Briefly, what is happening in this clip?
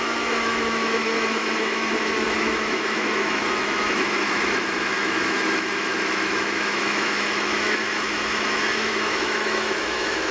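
Countertop blender motor running steadily, emulsifying egg, vinegar, garlic and onion into mayonnaise as oil is poured in a thin stream.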